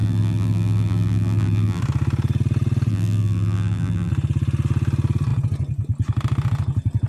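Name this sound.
motorcycle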